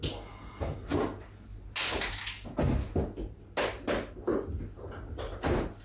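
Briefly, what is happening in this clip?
A large cardboard TV carton being handled: scattered knocks and clicks as the top of the box is worked open.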